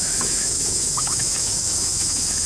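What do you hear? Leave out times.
Water splashing and trickling in a shallow muddy stream as a large fish thrashes and a person wades.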